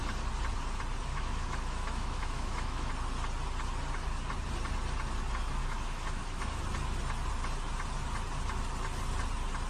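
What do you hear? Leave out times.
Semi-truck's diesel engine running at low speed, heard from inside the cab as the truck maneuvers slowly across a lot.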